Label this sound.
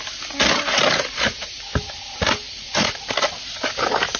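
knocks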